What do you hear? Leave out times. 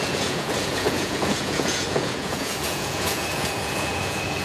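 Long freight train rolling past, steel wheels on rail with occasional clicks.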